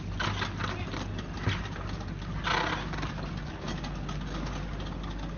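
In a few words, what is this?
outboard motor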